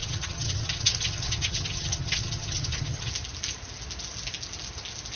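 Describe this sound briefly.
Steady rain falling, with many close drips and splashes.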